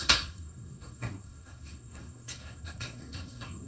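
Small clicks and knocks from a long-shafted lawn trimmer and its fittings being handled and adjusted by hand: a sharp click just after the start, a duller knock about a second in, then a run of lighter, irregular ticks.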